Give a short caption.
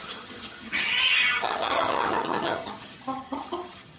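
Hens calling.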